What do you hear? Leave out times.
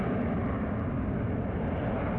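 SAS Airbus A330 twin-engine jet on its takeoff roll and lift-off, engines at takeoff thrust.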